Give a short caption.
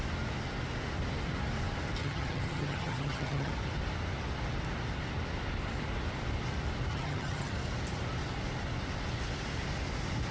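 Wind buffeting the microphone in a steady low rumble, over the even hiss of heavy rain during a storm.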